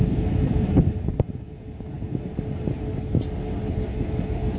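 Jet airliner cabin noise during the takeoff roll: the engines' steady drone carrying one steady tone, over the rumble and repeated bumps of the wheels on the runway. The noise drops a little about one and a half seconds in and then holds.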